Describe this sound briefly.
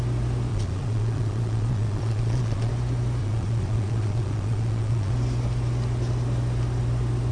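Steady low mechanical hum, a constant drone from a machine running in the room.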